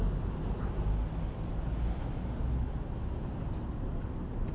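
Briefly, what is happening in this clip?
Road traffic passing on a busy multi-lane street, a steady mix of cars and trucks.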